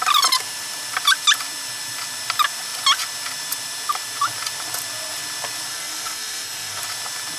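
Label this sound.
squeaks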